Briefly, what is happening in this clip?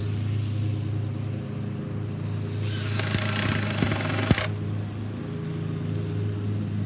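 Cordless drill driving screws into a wooden 2x4 frame in several runs.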